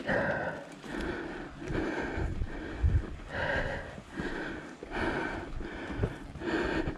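A person breathing hard close to the microphone: steady, even breaths in and out, each rush of air under a second long, with a couple of dull thumps.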